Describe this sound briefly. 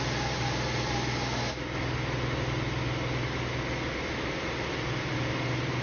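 A steady low engine hum runs throughout.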